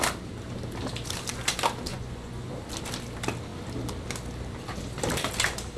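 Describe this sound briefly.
Live flatfish slapping and flapping against a plastic crate as they are tipped in from a net, with splashes of water: an uneven run of sharp slaps and knocks.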